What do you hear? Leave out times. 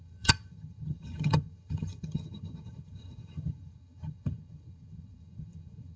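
A Zippo windproof lighter being handled.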